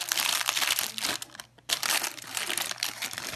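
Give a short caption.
Clear plastic packaging bag crinkling and rustling as a hand handles and unwraps an electric shaver. The crackling goes on almost without a break.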